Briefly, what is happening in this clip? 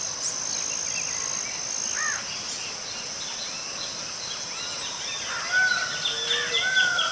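Natural ambience.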